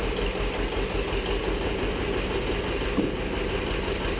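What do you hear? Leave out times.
Vintage John Deere two-cylinder tractor engine running steadily at low speed, with a fine, even low pulsing.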